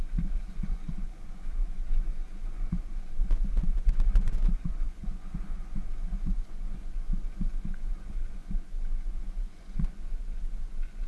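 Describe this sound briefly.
Continuous low rumble and buffeting from the camera riding along on a bicycle over a rough gravel trail: wind on the microphone and tyre rumble, with many irregular thuds as the bike jolts over stones and ruts.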